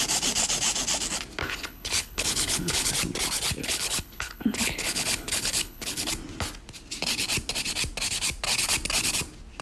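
A hand nail file rubbing back and forth across a gel nail in quick, even strokes, several a second, shaping the sides to a slight taper, with a brief pause about one and a half seconds in.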